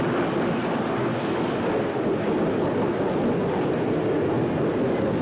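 Glasgow Subway train running, a steady, loud mechanical noise with no break.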